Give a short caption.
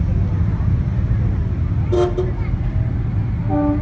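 Classic car engines idling and rumbling low as the cars drive slowly past.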